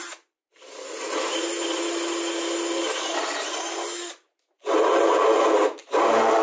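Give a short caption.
Cordless drill-driver whining in several runs as it bores holes through plywood and drives screws into it. Each run starts and stops abruptly.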